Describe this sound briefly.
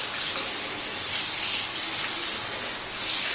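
Hands rubbing shaving cream over a buzz-cut scalp: a faint run of soft, repeated swishes.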